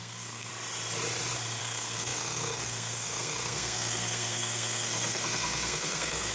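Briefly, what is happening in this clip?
Grinder with an 80-grit abrasive cleaning the faces of 80CrV2 steel pieces: a loud rasping hiss in short repeated passes.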